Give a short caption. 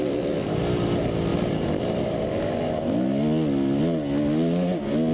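Motocross dirt bike engine heard on board, revving up and down over and over as the rider accelerates, shifts and backs off through the track's turns.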